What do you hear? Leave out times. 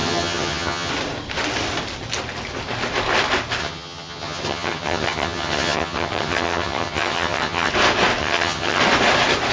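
Brown packing paper crinkling and rustling, with cardboard scraping, as an exhaust midpipe is pulled out of its long shipping box.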